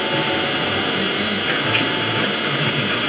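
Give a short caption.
Steady low hum and room noise.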